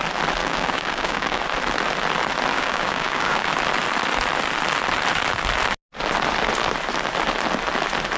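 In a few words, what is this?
rain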